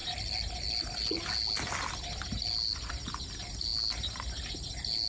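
Night-time animal calls: short high chirps repeating about once a second over a faint steady lower drone, with a few sharp clicks.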